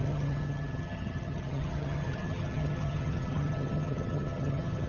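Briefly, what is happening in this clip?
Helicopter in flight heard from inside the cabin: a loud, steady rotor and engine drone with a fast pulsing beat and a few steady high whine tones.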